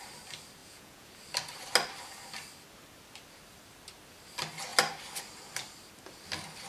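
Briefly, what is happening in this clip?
Cleaning rod and brush worked back and forth through the barrel of a Hatsan AT-P1 PCP air pistol.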